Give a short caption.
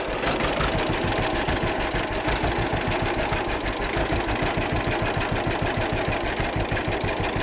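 1941 John Deere B tractor's two-cylinder engine running with a steady, even beat of firing pulses.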